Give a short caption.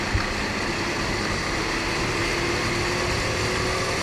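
Racing go-kart running at speed around the track.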